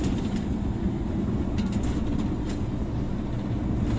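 Steady low road rumble inside a moving coach: engine and tyre noise carried through the cabin, with a few light clicks and rattles.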